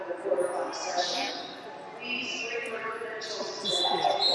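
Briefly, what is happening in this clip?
Voices talking indistinctly in a large, echoing hall, with occasional thumps and a few brief high squeaks.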